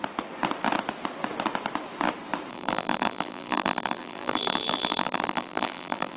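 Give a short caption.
Fireworks display: a dense, continuous barrage of rapid bangs and crackling from aerial shells bursting.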